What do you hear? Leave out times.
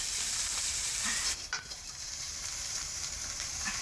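Masala-coated small fish sizzling as they fry in oil in a metal kadai.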